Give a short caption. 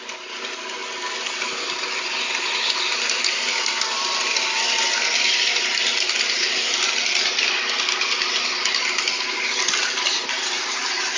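Model train running on its track: small electric motor whirring and wheels clicking over the rails.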